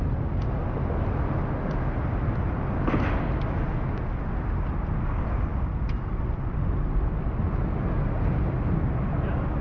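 Steady rumble of a fishing boat under way: the boat's engine running, mixed with wind and water noise. A few faint ticks and one brief brighter rush about three seconds in.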